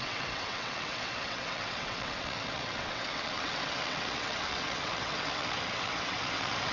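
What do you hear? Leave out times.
Heavy-haul MAN tractor unit's diesel engine running at low speed as it hauls an oversized load past on a many-axle modular trailer, with tyre noise from the trailer's many wheels. The sound grows steadily louder as the rig comes close.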